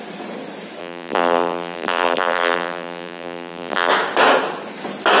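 Handheld eraser wiping a whiteboard in six short, brisk strokes, each starting sharply and fading quickly.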